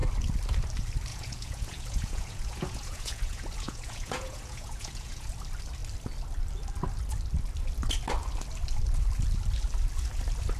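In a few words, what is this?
tennis racquet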